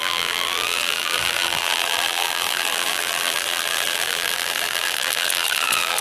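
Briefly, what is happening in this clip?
Small battery-powered electric motor and gearbox of a Playmobil RC cargo train locomotive whining as it runs along plastic track, its pitch rising and falling as the speed changes.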